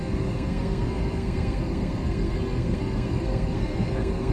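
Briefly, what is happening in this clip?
Cabin noise of an Airbus A321 taxiing on its IAE engines at low thrust: a steady low rumble with a steady hum through it.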